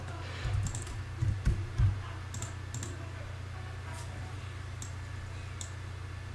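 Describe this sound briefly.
Computer mouse clicks and a few keyboard keystrokes, scattered sharp single clicks over a steady low electrical hum.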